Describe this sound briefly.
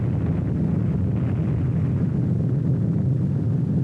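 Steady low rumble on an old film soundtrack, dubbed over footage of the atomic blast cloud.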